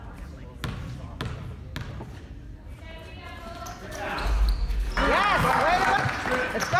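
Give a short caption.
Basketball game on a gym's hardwood court: a basketball bouncing, with sneakers squeaking and players and spectators shouting.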